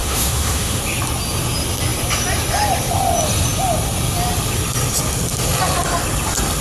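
Outdoor ambience: a steady low rumble, with four or five short, faint bird calls in quick succession a little before the middle and a couple more later on.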